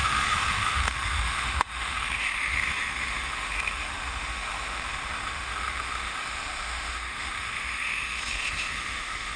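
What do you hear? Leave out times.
Go-kart engine running hard during a race, its note swelling and easing again and again over a steady low rumble.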